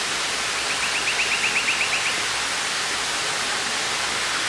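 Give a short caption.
Steady rushing of a waterfall.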